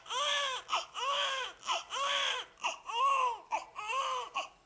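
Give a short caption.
Newborn baby crying: short wails in quick succession, each rising and falling in pitch.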